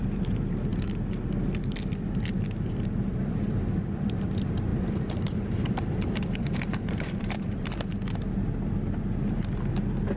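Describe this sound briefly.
Steady in-flight cabin noise of a Boeing 787-9 airliner, a low even roar inside the cabin.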